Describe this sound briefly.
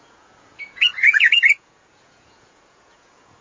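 White-eared bulbul (Iraqi bulbul) singing.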